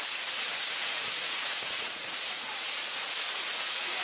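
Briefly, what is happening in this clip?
Maltese ground fireworks (nar tal-art): a spinning set piece of fountains burning with a steady loud hiss, with fine crackling all through it.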